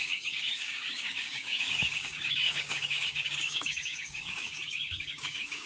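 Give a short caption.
Dry bamboo leaves and twigs rustling and crackling as someone moves through thick leaf litter, over a steady high-pitched buzzing hiss.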